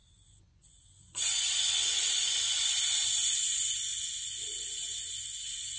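Spunding valve on a pressurised Fermentasaurus fermenter venting gas with a steady hiss. The hiss starts suddenly about a second in and eases slightly near the end, as the fermenter's pressure, just over one bar, is let down toward one bar.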